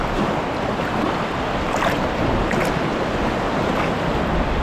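Small choppy waves lapping against a kayak's hull as a steady wash of water noise, with a few light splashes and some wind.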